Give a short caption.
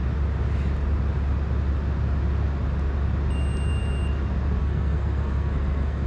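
A steady low hum with a constant rush of machine-like noise, such as a room fan or air conditioner makes.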